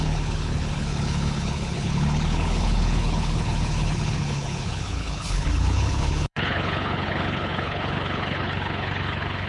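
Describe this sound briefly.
Truck and forage-harvester diesel engines running steadily under load, heard from inside a silage truck's cab behind a Claas Jaguar harvester chopping corn.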